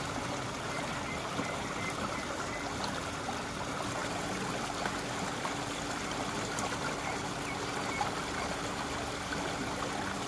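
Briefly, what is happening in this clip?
Muddy floodwater flowing steadily and heavily along a drainage channel, a continuous rush of running water.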